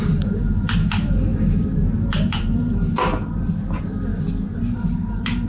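Quinetic kinetic wireless light switch pressed several times while it is paired with its receiver, giving sharp clicks, mostly in pairs about a quarter second apart, with one louder single click. A steady low hum runs underneath.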